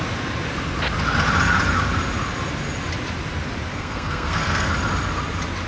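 Burlington Northern diesel locomotive idling with a steady low rumble, with a soft rising and falling hiss about every three seconds and a faint click about half a second in.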